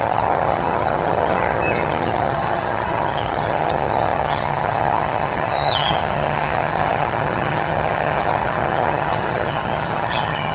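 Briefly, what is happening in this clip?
A horse ridden over arena sand, its hoofbeats under a steady outdoor rush, with scattered bird chirps.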